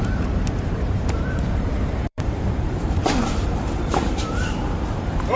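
Tennis serve: a racket strikes the ball with one sharp pop about three seconds in, followed about a second later by a fainter hit, over a steady outdoor background hum.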